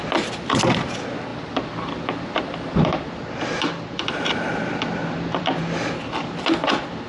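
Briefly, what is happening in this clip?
Screwdriver tightening a hose clamp on a car's air intake hose: many short, irregular metal clicks and scrapes as the tool turns the clamp screw.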